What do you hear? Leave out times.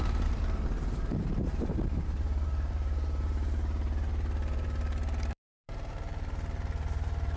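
Garden tractor's small engine running steadily at idle close by, a deep even drone.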